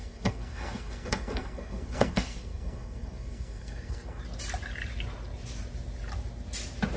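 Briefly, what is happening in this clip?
Spatula stirring and scraping through thick sausage gravy in a stainless steel pan.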